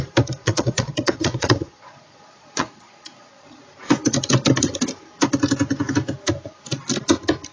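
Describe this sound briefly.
Typing on a computer keyboard.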